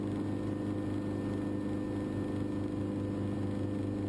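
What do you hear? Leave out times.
Schweizer 300 light helicopter's piston engine and rotor running steadily, heard from inside the open cockpit. It is a loud, even drone with no change in pitch or level.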